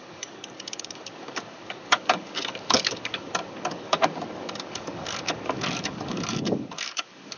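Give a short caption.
Hand socket ratchet clicking in quick runs as mounting bolts are driven in, with scattered metallic taps and clinks of the tool against the bolts.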